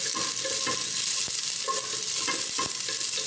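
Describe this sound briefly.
Garlic, onion and tomato sizzling in hot oil in a stainless steel pot while being sautéed, with a wooden spoon stirring and clicking against the pot.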